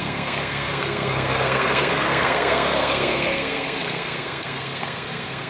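A passing engine: a steady low hum with a rush of noise that swells to a peak about halfway through, then fades away.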